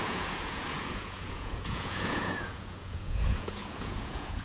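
Surf washing onto a sandy beach, a steady hiss of waves, with wind rumbling on the microphone about three and a half seconds in.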